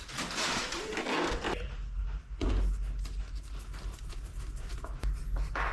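Handling noises as a wooden guide strip is positioned and fixed against a boat's cabin side: light rustling and clicks, with a sharp knock about two seconds in and another short sharp sound near the end.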